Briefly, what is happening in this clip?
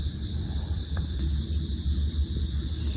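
Night insects, crickets, trilling in a steady high-pitched chorus, over a low steady rumble and a few faint ticks.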